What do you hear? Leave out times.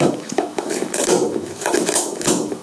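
Small screwdriver tip scraping and picking at a fibreglass bonnet: irregular sharp clicks and short scratches as flakes of loose paint and gel coat are chipped off the polyester underneath.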